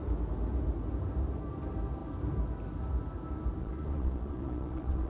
forest near village Niedertiefenbach, midnight ambience with sounds of an Oktoberfest party, the unavoidable aircraft crossing and one ore more Tawny owls calling, Strix aluco. But not completely sure here...
(Sony PCM D50, Primo EM172)
3 November 2019, ~00:00